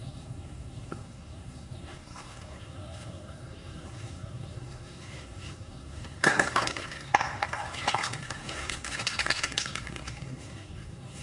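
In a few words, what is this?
spray can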